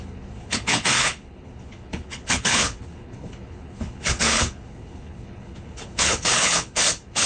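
Cordless drill driving screws into the back edge of a steel UTV roof, running in several short bursts with a run of quick pulses near the end as the screws are snugged down.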